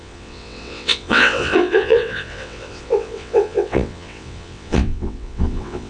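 A woman laughing behind her hand in short bursts, a cluster about a second in and a smaller one around three seconds, with one sharp knock near five seconds.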